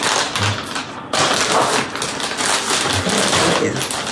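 Plastic packaging crinkling and rustling as it is handled and opened, with sharper crackles about one and a half seconds in and again near the end.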